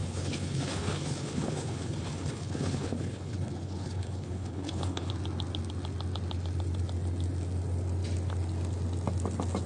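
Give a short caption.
Food sizzling as it fries in a pan.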